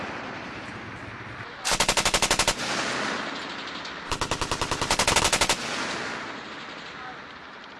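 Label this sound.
machine gun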